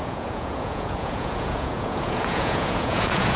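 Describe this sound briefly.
Gusty wind rushing through bankside trees and reeds and buffeting the microphone. It builds steadily.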